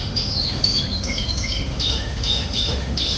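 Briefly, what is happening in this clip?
Canary singing.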